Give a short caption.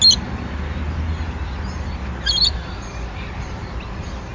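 Wild birds calling outdoors: a short falling call early on.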